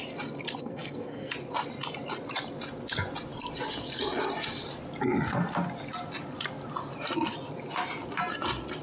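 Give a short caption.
Chopsticks and spoons clinking and scraping against bowls during a meal, many irregular sharp clicks.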